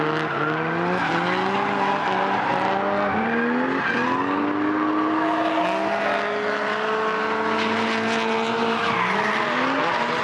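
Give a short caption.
Car drifting.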